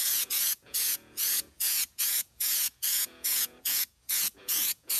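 Air-powered Raptor liner spray gun hissing in short, rapid bursts, about three a second, as the trigger is pulled and released, spraying textured bedliner with compressed air at about 65 PSI.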